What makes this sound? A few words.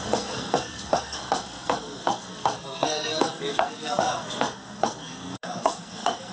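meat cleaver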